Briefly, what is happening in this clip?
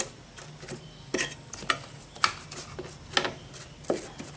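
Brush scrubbing a wet, detergent-washed TV circuit board in short strokes at an uneven pace, scouring off oil and rust corrosion.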